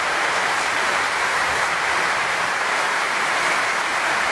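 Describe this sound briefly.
Long, steady applause from a large audience, dense and even throughout.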